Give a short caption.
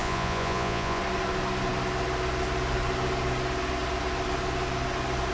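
Steady machine hum: a low drone with several fixed tones.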